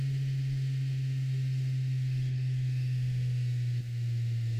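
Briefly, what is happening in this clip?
2015 Subaru WRX's turbocharged 2.0-litre flat-four, with a muffler-delete axle-back exhaust, heard from inside the cabin under hard acceleration.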